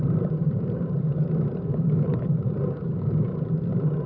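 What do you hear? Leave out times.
Steady rumble and hiss of a road bike climbing slowly on a wet road: wind and tyre noise picked up by the rider's own camera.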